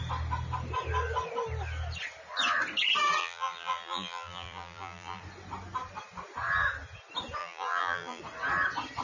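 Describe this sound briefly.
A flock of caged budgerigars chirping and chattering.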